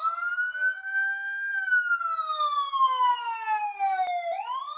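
Police siren wail: the pitch rises at the start, glides slowly down over about three seconds, then starts rising again near the end.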